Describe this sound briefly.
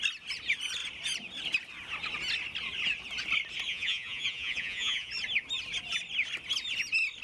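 A large flock of broiler chicks peeping without pause, a dense chorus of many overlapping short, high cheeps.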